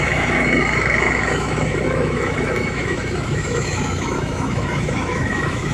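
Motorcycle engine running steadily as the bike is ridden along a road, mixed with road and wind noise.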